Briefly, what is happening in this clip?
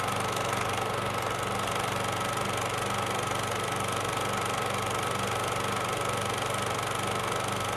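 A machine running with a steady mechanical hum, opening with a few quick clicks as it starts.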